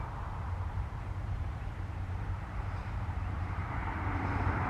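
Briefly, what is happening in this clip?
TasRail TR class diesel-electric locomotives hauling a freight train as it approaches. A steady low engine drone grows louder and fuller as the train nears.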